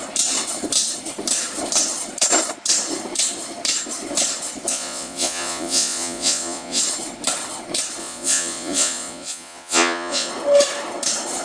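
Open-die forging hammer striking a red-hot steel bar, drawing it down, in a fast, even run of about two to three blows a second. The blows break off briefly about nine and a half seconds in, then start again.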